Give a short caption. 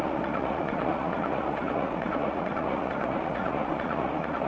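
Old steam-era workshop machinery running, a loud and steady mechanical noise that hardly changes.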